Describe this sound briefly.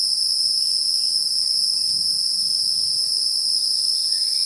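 A steady, high-pitched chorus of insects trilling without a break, with a few faint chirps now and then.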